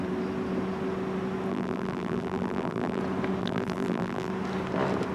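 A steady mechanical hum holding one pitch over a low rumble, with a couple of faint clicks about three and a half and four and a half seconds in.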